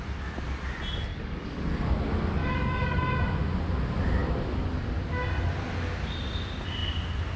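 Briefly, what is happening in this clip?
Busy street traffic with a steady low rumble, and car horns tooting several times at irregular intervals.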